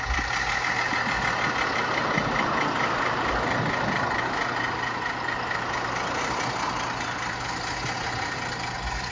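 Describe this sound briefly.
Güldner G 35S tractor's diesel engine running steadily at idle.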